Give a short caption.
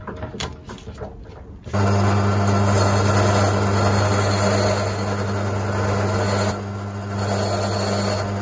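Clarke pillar drill spinning a wire wheel brush.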